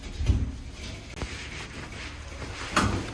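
Handling noise from a black Coosa composite panel being set upright against a wall: a soft thump about half a second in, a sharp click, and a brief scraping rush near the end, over a low steady rumble.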